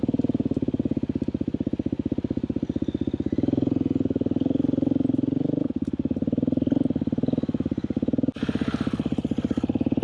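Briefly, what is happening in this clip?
Dirt bike engine running on a trail ride.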